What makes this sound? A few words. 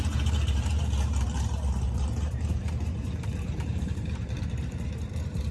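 truck engine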